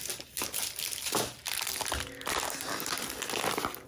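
Plastic packaging and zip bags crinkling as they are handled, in short irregular rustles.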